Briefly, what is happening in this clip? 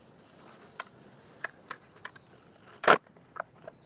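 Freestyle skateboard clacking against hard ground.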